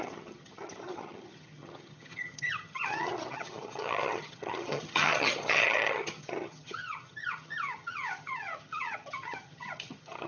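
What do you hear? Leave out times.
Young puppies play-fighting, with small growls and high squeals.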